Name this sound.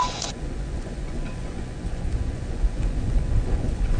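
censor bleep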